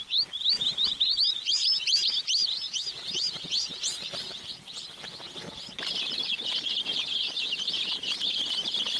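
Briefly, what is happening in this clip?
Domestic chicks peeping as a flock, many short high cheeps overlapping without pause.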